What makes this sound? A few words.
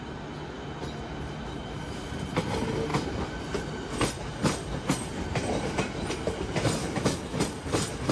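train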